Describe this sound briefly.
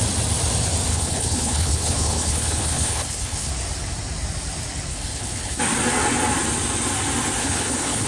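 Water from a garden hose spraying onto plants.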